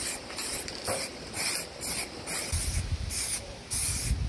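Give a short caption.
Scissors snipping through a pad of steel wool with scattered crackles.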